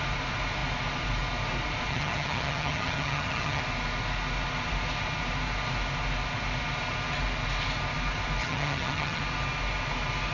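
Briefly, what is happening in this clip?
Steady loud roar and hum of a commercial kitchen's wok station, the gas wok burner and the extractor hood fan running continuously.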